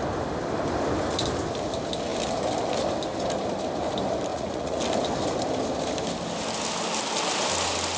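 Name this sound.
rain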